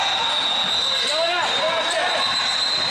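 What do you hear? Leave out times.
Indoor basketball gym ambience in a large sports hall: many voices chattering at once, basketballs bouncing, and high squeaks that come and go.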